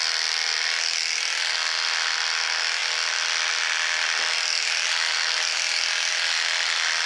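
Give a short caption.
Electric horse clippers running steadily, their blades gliding through a horse's body coat as a clip line is cut.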